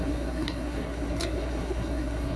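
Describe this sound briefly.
Steady low background hum.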